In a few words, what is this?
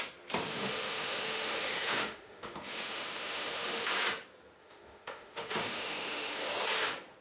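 drill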